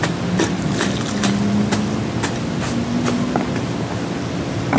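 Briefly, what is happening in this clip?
Scattered clinks and taps of cookware being handled: a spoon, a glass lid, a black clay pot and metal pans knocking against each other on a table, over a steady low hum.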